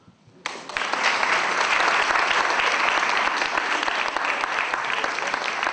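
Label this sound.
applause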